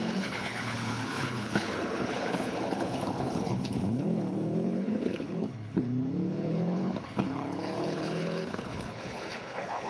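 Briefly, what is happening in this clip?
Rally car engine on a gravel forest stage, revving hard and climbing in pitch through several gear changes.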